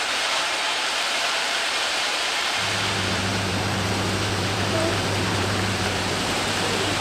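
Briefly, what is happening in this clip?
Railway track-maintenance machine working.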